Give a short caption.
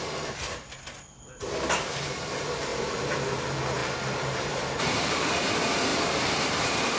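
Electric trailer winch pulling a car up a ramp into an enclosed trailer. The motor is jogged in several short bursts.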